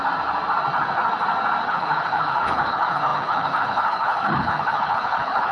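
Model railway locomotives running on the layout: the steady whirr of small electric motors and gears, with light clatter of wheels on the rails.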